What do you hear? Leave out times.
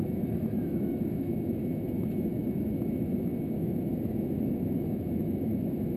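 Steady aircraft cockpit noise while taxiing: an even low rumble of the engines and airflow, with a thin high whine over it.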